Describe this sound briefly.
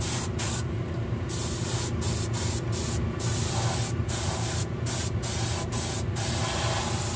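Hiss of a small compressor-fed siphon-cup spray gun spraying water-based paint onto a model boxcar, the trigger let off and pressed again many times in short bursts. A steady low hum runs underneath.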